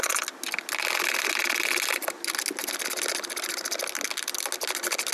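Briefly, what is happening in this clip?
Small ratchet with a Torx T30 bit clicking in quick runs as the screws are driven back into the plastic air filter housing cover. There are scattered taps and clicks of tool on plastic.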